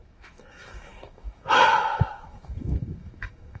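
A person sighs once, a short breathy exhale about halfway through.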